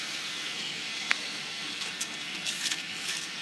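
1985 Buick Century wagon's engine idling steadily, with a few light clicks and taps on top.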